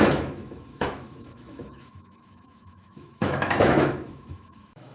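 A wooden-framed frosted-glass sliding door rattling and banging in its track as a cat paws at it: two loud rattles, each about a second long, with a single sharp knock between them.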